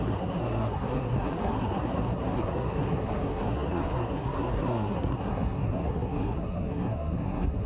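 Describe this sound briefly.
Wind rushing over the microphone at track speed.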